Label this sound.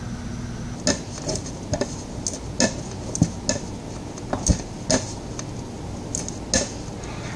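clinking objects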